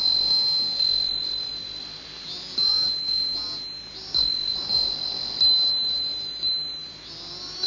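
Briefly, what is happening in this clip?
Insects chirring.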